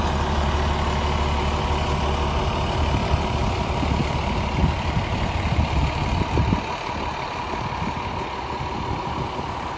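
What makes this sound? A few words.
motorhome engine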